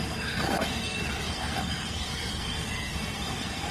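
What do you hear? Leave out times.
Footfalls and stamps of a bajiquan form on dirt and grass.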